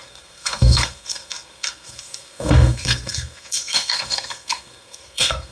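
Plastic chainsaw parts handled and fitted together by hand: a run of clicks and light knocks, with two heavier thumps about a half and two and a half seconds in.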